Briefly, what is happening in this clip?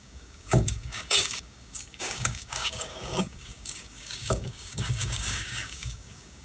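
Plastic cling film crinkling and rustling as food is packed into a plastic mold and wrapped, with scattered light taps and clicks.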